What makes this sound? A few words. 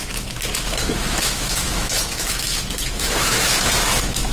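plastic wrapper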